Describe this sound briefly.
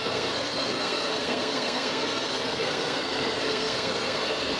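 Automatic MIG welding torch running a continuous arc along a longitudinal seam: a steady, dense hiss and crackle.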